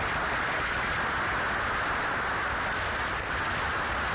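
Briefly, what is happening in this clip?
Steady wind rush and road noise on a camera mounted on a moving motorcycle.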